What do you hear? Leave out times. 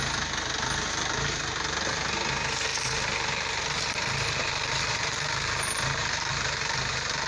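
Mahindra jeep's engine running at low revs as it crawls over a rough dirt track, with a few sharp knocks along the way.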